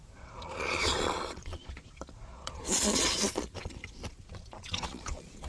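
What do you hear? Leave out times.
Close-miked slurping of loach soup (chueotang) and its soft greens off chopsticks: three long slurps.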